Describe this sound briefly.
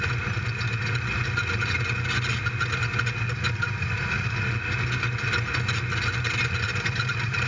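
A race buggy's built LS1 V8 running hard under load, heard from inside the open cockpit, with frequent short knocks and rattles throughout as the car drives over rough desert track.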